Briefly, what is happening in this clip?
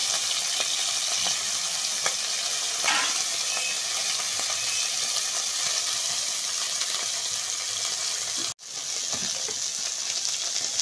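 Small tengra fish sizzling steadily as they fry in oil in a wok, with a metal spatula scraping and turning them now and then.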